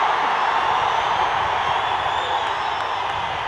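Large audience cheering and clapping, a steady wash of crowd noise that eases slightly near the end.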